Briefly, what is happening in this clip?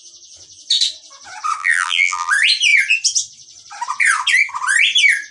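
White-rumped shama singing.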